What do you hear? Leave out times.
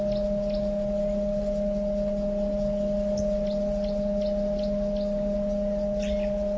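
Steady electrical hum of two constant tones, one low and one higher.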